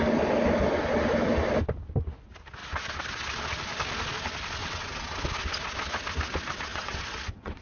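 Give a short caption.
Handheld gas blowtorch scorching a wooden strip for a burnt finish.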